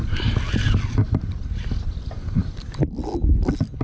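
Wind rumbling on an action camera's microphone, with a few sharp knocks and bumps from the camera being handled, about a second in and again near the end.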